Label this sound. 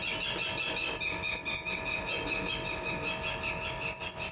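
animal call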